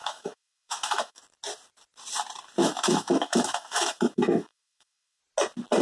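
Fingers pressing buttered graham-cracker crumbs into a springform pan, making quick, irregular crunching and scrunching sounds that pause briefly about four and a half seconds in.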